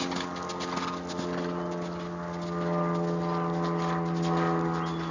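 A steady engine drone with a slowly shifting pitch, over the hoofbeats of a horse cantering on soft arena footing just after clearing a jump.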